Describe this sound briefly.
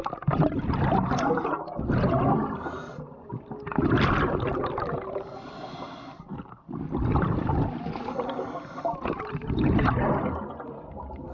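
Scuba diver breathing through a regulator underwater.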